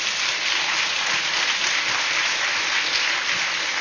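Large auditorium audience applauding, a dense, steady clapping that begins just before and starts to fade near the end.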